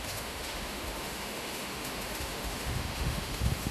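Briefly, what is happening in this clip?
Steady rain falling on trees and plants, an even hiss, with a few short low rumbles coming and going.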